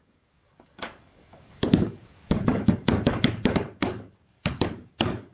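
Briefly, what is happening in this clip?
Hammer tapping wooden inlay pieces down into their recesses in a solid-wood tabletop: rapid bursts of sharp knocks with short pauses between them.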